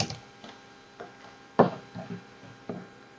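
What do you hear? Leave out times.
Computer keyboard typing.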